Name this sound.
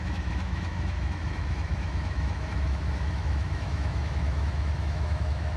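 diesel locomotive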